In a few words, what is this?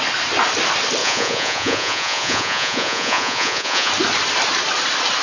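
water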